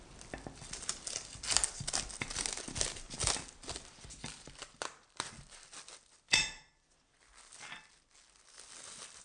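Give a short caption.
Crinkling of a clear plastic cake film and light clinks of a stainless steel cake ring against a ceramic plate as the cake is handled.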